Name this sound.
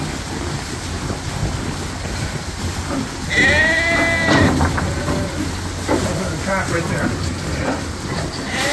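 sheep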